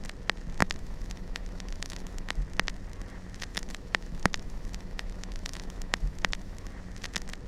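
Crackling static: a steady hiss and low hum with irregular sharp pops, about two a second.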